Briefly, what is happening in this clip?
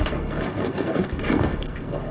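Plastic packaging crinkling and cardboard box parts being handled, with irregular sharp crackles and knocks throughout.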